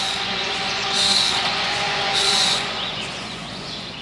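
Steady outdoor water noise with a bird calling three times, about a second apart.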